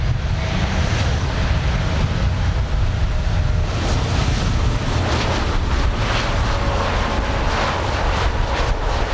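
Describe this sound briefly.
Boeing 787-8 airliner's Rolls-Royce Trent 1000 engines on the landing rollout just after touchdown.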